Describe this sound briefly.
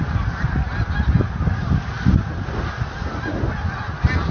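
A large flock of snow geese calling, a dense continuous chorus of many honks, over a low rumble of wind on the microphone.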